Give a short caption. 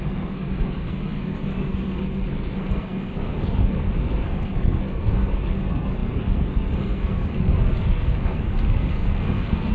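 Wind buffeting the microphone while riding, a low rumbling rush that swells and eases.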